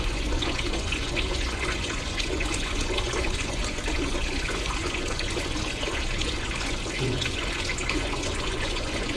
Petersgasse, Basel, Schweiz - Brunnen an der Petersgasse
fountain in the empty Petersgasse on a winter morning, a bell rings from the Peterskirche nearby